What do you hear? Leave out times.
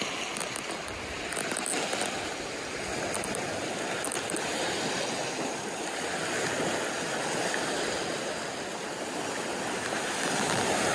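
Small ocean waves breaking and washing up a pebbly black-sand beach.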